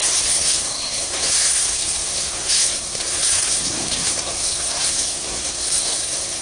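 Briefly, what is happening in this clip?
Curry simmering in a clay pot.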